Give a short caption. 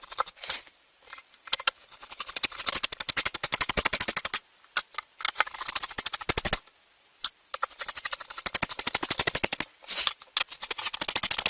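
Screwdriver driving the spring-loaded heatsink screws on an HP Compaq dc7800 Ultra Slim Desktop's CPU cooler: faint scattered metallic clicks and scrapes.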